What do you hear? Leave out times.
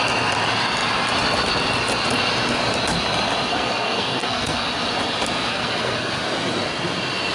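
Roco H0-scale TEE RAm model diesel railcar running past, its ESU sound decoder playing diesel engine sound through the onboard speaker, with a few sharp clicks from the wheels on the track.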